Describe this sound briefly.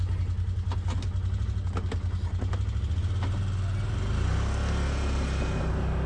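Side-by-side utility vehicle's engine running.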